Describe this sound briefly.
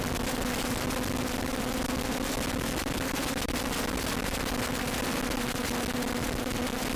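Quadcopter's four EMAX MT2204 2300KV brushless motors and 5040 propellers giving a steady hum in two pitches, deep under a loud hiss.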